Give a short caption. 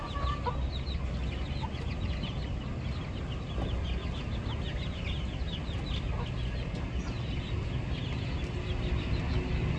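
Hens clucking around the nest boxes.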